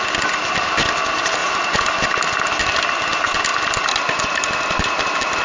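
Small plastic 5x5 Rubik's cube pieces clicking and clattering in irregular light taps as they are picked up and sorted by hand, over a steady hiss.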